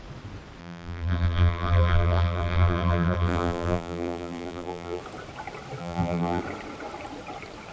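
Water bubbling and trickling, louder and fuller from about a second in until about four seconds in, then a quieter crackling trickle.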